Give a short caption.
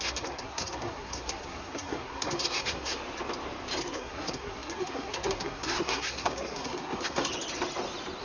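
Replica Mark IV First World War tank crawling down a steel loading ramp: its engine runs steadily under a constant irregular clatter of track plates clanking.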